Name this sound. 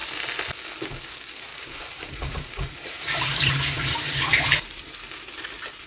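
frying food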